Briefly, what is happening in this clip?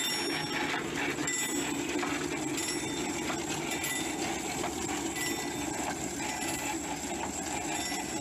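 Tractor-towed disc lime spreader on the move: its wheel-driven chain and gear drive and spinning spreader discs rattle and clatter steadily over the even running of the tractor's engine.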